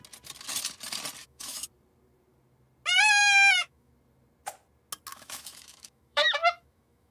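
Plastic toys clattering as a child digs through a toy box, then a small toy horn blown once: a single steady, bright note lasting under a second, about three seconds in. A short falling squeak and more rummaging clatter follow.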